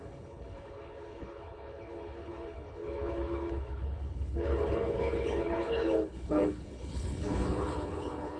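An approaching Amtrak train's lead diesel locomotive sounds its horn: one long blast, a short one, then another long one. The deep rumble of its diesel engines grows as the P42DC and P40DC locomotives pass close by.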